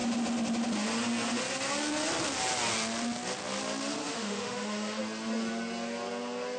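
A Mazda RX-7 FD and a Honda Civic launching in a drag race at full throttle. The engine pitch climbs and drops back at each upshift.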